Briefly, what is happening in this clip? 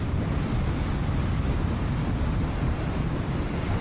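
Rough ocean surf breaking and washing over rocks: a continuous rush of water with several louder surges as waves crash.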